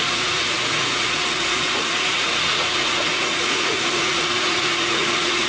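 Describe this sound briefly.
An electric motor runs steadily with a constant hum over a rushing noise.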